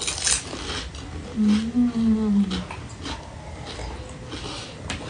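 Eating sounds at a table: light clinks of a spoon against a bowl and plate among small mouth noises, with a woman's voice sounding once for a little over a second, about one and a half seconds in.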